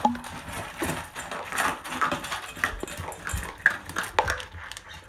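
Two husky-Pomeranian mix puppies eating from bowls: rapid, irregular crunching and clicking of chewing, with the food and bowls knocked about as they gobble.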